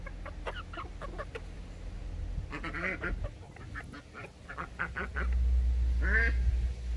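A flock of chickens clucking close by in many short calls, with two longer calls that bend in pitch, about two and a half and five and a half seconds in. A steady low rumble comes in a little past halfway and is the loudest sound from then on.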